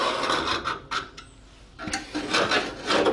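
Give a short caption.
A steel scriber scratching along the edge of a clamped new floor-pan panel, scoring a cut line into the old sheet steel beneath. It comes in three long passes, with shorter scratches between them.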